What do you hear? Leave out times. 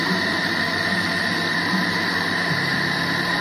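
Electric countertop blender motor running steadily, blending a watery mix of mint, sugar and lemon juice.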